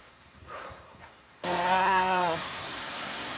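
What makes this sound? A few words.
waterfall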